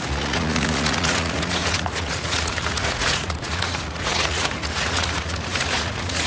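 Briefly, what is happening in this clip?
Paper wrapping around a bouquet of flowers crinkling and tearing as it is handled and unwrapped, a continuous run of rustles and crackles.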